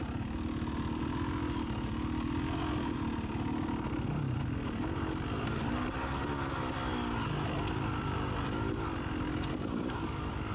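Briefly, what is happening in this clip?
KTM dirt bike engine under way on a rocky trail, the revs rising and falling over and over as the throttle is worked.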